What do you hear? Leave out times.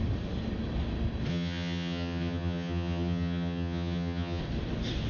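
An empty coal train's hopper cars rolling past with a steady rumble of steel wheels on the rails.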